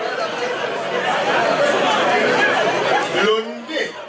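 Speech: a babble of many voices talking at once in a large hall, thinning to a single voice near the end.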